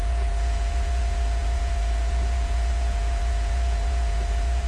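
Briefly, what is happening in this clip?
Steady low electrical hum with an even hiss and a faint thin steady tone above it, unchanging throughout: noise of the recording setup, with no other sound.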